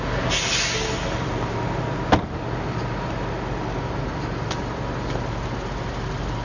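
Steady low hum of an idling car, with a short burst of hiss about half a second in and a single sharp knock between one and a half and two and a half seconds in.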